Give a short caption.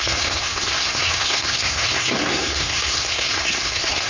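Whole small brinjals and flat beans frying in hot mustard oil in a metal kadai: a steady sizzling hiss with scattered sharp clicks, a few louder ones among them.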